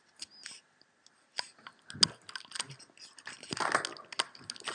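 Computer mouse clicking: scattered sharp clicks, with crunchy crackles that grow denser about three and a half seconds in.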